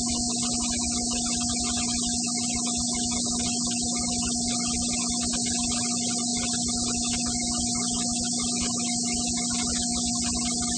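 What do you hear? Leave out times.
A steady electrical hum with two unchanging tones, one low and one higher, over a constant faint hiss. Nothing else is heard.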